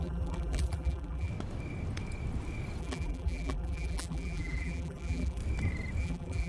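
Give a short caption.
Wood fire crackling under a grill grate, with scattered sharp pops over a low rumble.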